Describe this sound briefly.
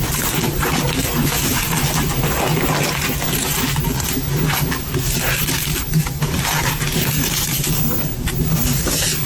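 Top-loading washing machine tub full of sudsy water: a steady low hum under irregular sloshing and squelching splashes.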